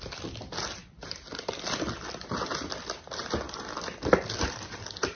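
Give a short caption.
Packaging of cross-stitch chart packets crinkling and rustling as they are handled and sorted, with sharp crackles.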